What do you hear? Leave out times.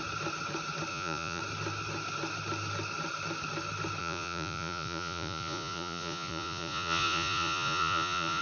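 Maxitrak 1-inch-scale live-steam Fowler ploughing engine running: a steady hiss of steam with a fast, even beat from the engine.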